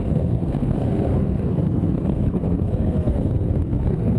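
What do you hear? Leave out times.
Heavy wind buffeting on a GoPro action camera's microphone as it flies through the air behind a paraglider, a deep steady rumble.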